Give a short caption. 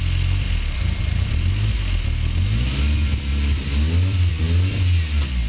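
Rock crawler buggy's engine revving in repeated bursts under load as it climbs a boulder ledge, its pitch climbing and falling with each blip of the throttle.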